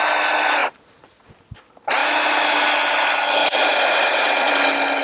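Cordless drill driving long screws into timber roof rafters: a short run that stops just under a second in, a pause of about a second, then a long steady run from about two seconds in.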